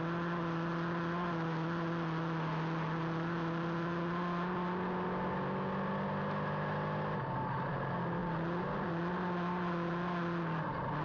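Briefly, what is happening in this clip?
Winged sprint car engine heard from the cockpit, running hard at high, nearly steady revs around the dirt oval.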